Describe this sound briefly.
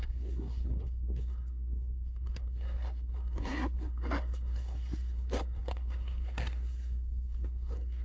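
Handling sounds of camping gear: a run of light metal clicks and scrapes as a small folding metal stove is taken from a fabric pouch and unfolded.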